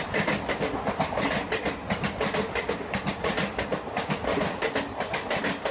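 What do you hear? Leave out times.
Express train running through a station at high speed without stopping.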